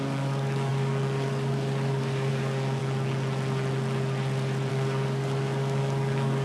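Pitts Special biplane's piston engine and propeller running steadily in flight, a constant hum that holds one even pitch.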